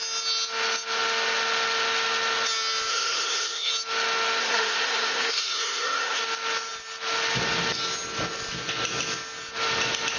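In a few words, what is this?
jointer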